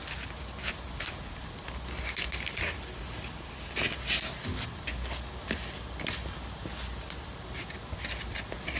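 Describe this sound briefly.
A plastic mixing bowl being handled and sticky bread dough worked with a wooden spoon: scattered light knocks, clicks and scrapes.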